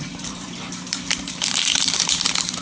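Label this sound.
card pack wrapper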